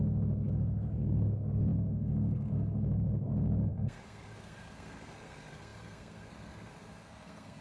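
Twin 1988 MerCruiser 5.7-litre BlueWater V8s idling after start-up, a deep steady rumble heard at their wet exhaust outlets. About four seconds in the sound cuts abruptly to a much quieter, hissier running sound with a faint steady whine.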